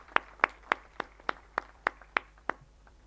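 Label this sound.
clapping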